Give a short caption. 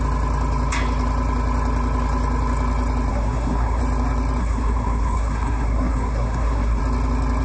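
Airbrush air compressor running steadily with a low hum.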